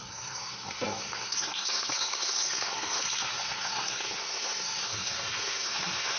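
Mawa gujiya (khoya-filled pastry) deep-frying in hot oil in a kadhai, a steady sizzling hiss. It starts suddenly and crackles and pops sharply for the first few seconds, then settles into an even sizzle.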